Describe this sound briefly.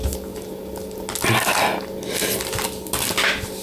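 Clear plastic sticker packaging crinkling and rustling as it is handled and set down.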